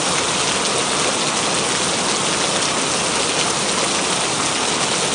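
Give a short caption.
Heavy rain falling steadily: an even, unbroken hiss that stays at the same level throughout.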